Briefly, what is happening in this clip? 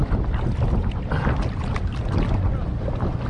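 Wind buffeting the microphone in a steady low rumble, over sea water washing and splashing around the shoreline rocks.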